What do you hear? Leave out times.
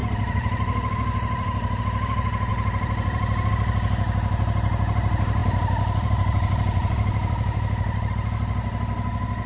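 Yamaha Tracer 700's parallel-twin engine idling steadily.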